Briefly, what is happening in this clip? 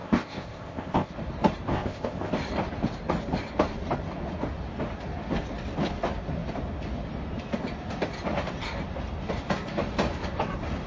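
Passenger train's wheels clattering over rail joints and points as the train rolls slowly through the station yard: an uneven clickety-clack over a steady rumble.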